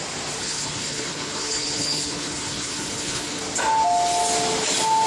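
MTR M-Train door-closing warning chime: a two-tone chime starts about four seconds in and repeats as the doors slide shut, with a few clunks from the door gear. Before it, the standing train's steady hum of ventilation and equipment.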